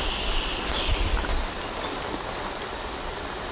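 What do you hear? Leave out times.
Forest ambience.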